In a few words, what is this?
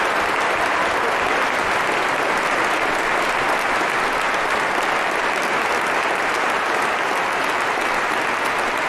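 audience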